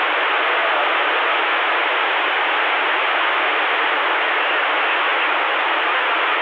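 Steady static hiss from a Stryker CB radio's speaker on an open channel with no one talking, thin and boxy like radio audio.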